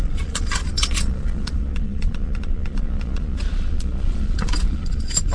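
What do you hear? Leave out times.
Car engine running, heard from inside the cabin as a steady low rumble.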